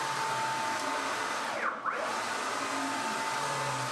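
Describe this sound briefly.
NEMA 23 open-loop stepper motors driving the ball screws of a PrintNC steel-frame CNC router through rapid moves at about 15 m/min, a loud steady whirr with a whine.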